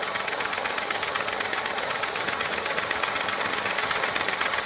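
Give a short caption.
TIG welding arc on a cast iron bracket, fed with cast iron filler rod.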